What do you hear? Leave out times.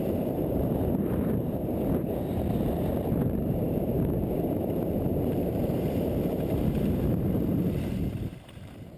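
Wind buffeting the action camera's microphone during a fast ski descent.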